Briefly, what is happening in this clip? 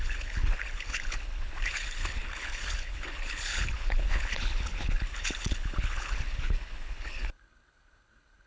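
Rushing, splashing river water close to the microphone, with a low rumble and repeated knocks from the camera being handled at the water's surface.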